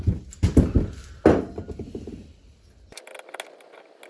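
Knocks and clatter from a metal carburetor body and tools being handled on a wooden workbench, with one sharp knock about one and a half seconds in. After that come faint scraping ticks of a screwdriver working inside the carburetor.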